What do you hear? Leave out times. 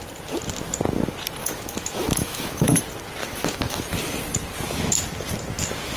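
Light jingling, rattling and irregular clicks of a wand cat toy swung around on its cord and batted at by a cat, with soft knocks on the carpet.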